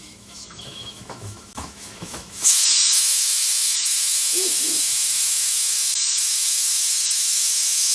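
Pressure cooker venting steam under pressure: a loud, steady hiss that starts suddenly about three seconds in and stops abruptly near the end.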